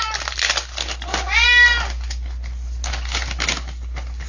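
A domestic cat meowing twice, about a second and a half apart, each call rising and then falling in pitch. Faint crinkling and small clicks run between and after the calls.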